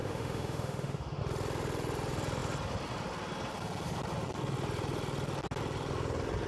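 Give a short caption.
Mini bike's Predator 212cc single-cylinder four-stroke engine running under load as the bike rides along, its pitch rising and falling. The old clutch is overheated and slipping on a hot day.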